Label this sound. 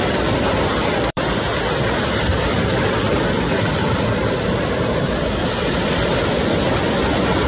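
ocean waves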